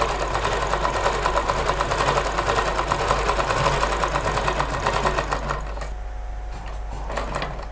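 Ralson zigzag sewing machine running a test seam at a rapid, even stitching rhythm after its bobbin case and hook have been adjusted. It stops about six seconds in, and a few sharp clicks follow near the end as the cloth is handled.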